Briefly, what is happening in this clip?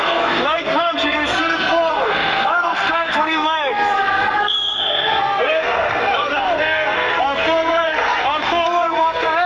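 Spectators and coaches shouting encouragement and instructions at the wrestlers, several voices overlapping over a crowd murmur.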